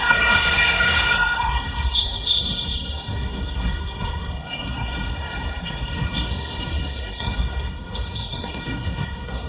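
A basketball game buzzer sounds once, a steady horn tone lasting about a second and a half just after the start. Afterwards a basketball bounces on the wooden court amid players' and spectators' voices.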